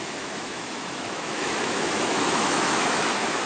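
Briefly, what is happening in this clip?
Surf of the Mediterranean in a storm: a steady wash of waves.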